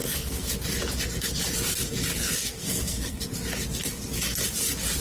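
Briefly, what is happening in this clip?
Soft rustling and scratching of fabric being handled as a small zipper bag is turned right side out through its opening, with many small irregular ticks throughout.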